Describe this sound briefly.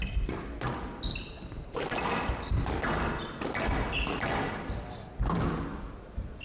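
A squash rally.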